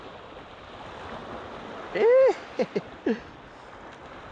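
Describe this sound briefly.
Sea surf washing against a rock jetty, with wind buffeting the microphone.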